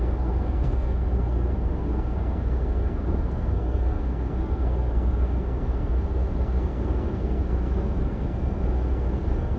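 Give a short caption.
Car driving at highway speed: a steady low rumble of tyres on the road and engine.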